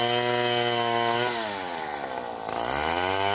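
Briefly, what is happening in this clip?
Chainsaw cutting through a felled durian trunk. The engine pitch sags each time the chain bites into the wood and climbs back as it frees.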